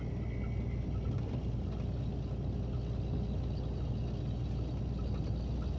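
Truck's diesel engine and tyre noise heard from inside the cab while cruising on the highway: a steady low drone.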